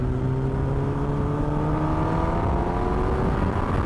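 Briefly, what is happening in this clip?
Motorcycle engine pulling steadily under way, its pitch slowly rising, over a constant rush of wind and road noise.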